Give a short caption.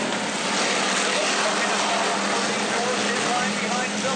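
A pack of hobby stock race cars running flat out around a dirt oval. Their engines overlap in a constant loud drone, with revs that rise and fall as cars pass and lift for the turns.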